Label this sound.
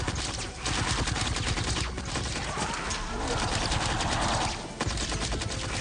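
gunfire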